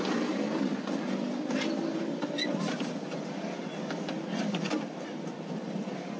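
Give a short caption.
A thin plywood sheet being handled and laid onto a plywood cabinet frame: a few sharp knocks and taps.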